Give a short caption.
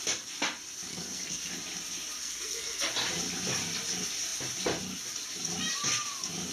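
Nursing sow grunting low in repeated bouts of short pulses while her newborn piglets suckle, with a few short high piglet squeaks and sharp clicks over a steady hiss.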